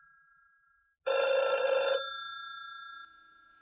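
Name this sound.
telephone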